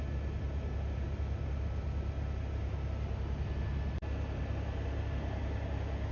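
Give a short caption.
Helicopter in flight heard from inside the cabin: the loud, steady drone of its engine and rotor, with a thin steady whine above it.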